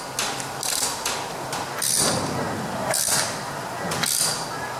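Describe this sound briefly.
Hand ratchet clicking in short runs, with metal clinks of the socket on the nuts, as the clamp nuts holding a compression-tester adapter in a diesel engine's injector hole are tightened down evenly.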